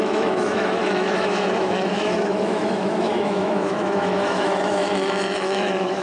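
Racing hydroplane engines running at full speed across the water, a loud, steady, multi-toned engine drone.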